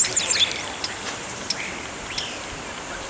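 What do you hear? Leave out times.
Birds chirping over a steady outdoor hiss.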